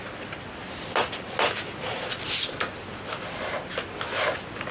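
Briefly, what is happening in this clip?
A sheet of printer paper being folded and creased by hand: scattered crinkles, rustles and soft taps.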